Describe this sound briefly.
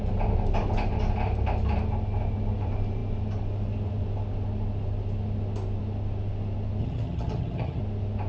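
Ship-to-shore container crane's electric drives heard from the operator's cab as the trolley and hoist move the spreader: a steady low hum with motor whine.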